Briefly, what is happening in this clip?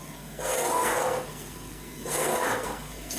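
A plastic pattern-making ruler and a felt-tip marker rubbing over drafting paper as a line is drawn along the ruler.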